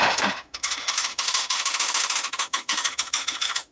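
Wire whisk beating egg white, butter and sugar in a glass bowl: a rapid clicking clatter of the wires against the glass as the mixture is whipped to a froth. It opens with a short knock and cuts out briefly near the end.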